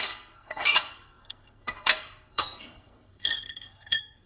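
Steel parts clinking and knocking against the steel plates of a shop press as a stripped AK barrel and its rear sight block are handled: about six separate ringing metal clinks.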